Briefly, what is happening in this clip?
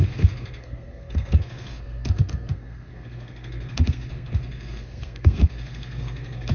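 Typing: light, irregular taps in short runs with pauses between them, as someone types and taps through a sign-in and a search.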